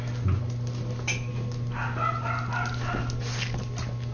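Puppies playing with a grown dog, giving short yips and whines, mostly in the second half. A few dull thumps come near the start, over a steady low hum.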